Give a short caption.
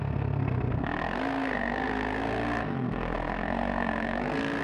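Suzuki DR-Z400S four-stroke single-cylinder dirt bike engine, big-bored to 440 with a full Yoshimura off-road exhaust, pulling hard under throttle off road.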